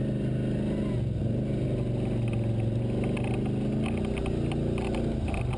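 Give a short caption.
ATV engine running over a rough dirt trail.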